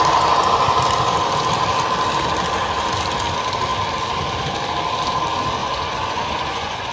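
Model train running along the layout's track: a steady running hum with a held whine, slowly fading.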